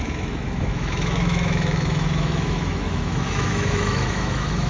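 A motor vehicle's engine running, swelling about a second in, over steady road traffic noise.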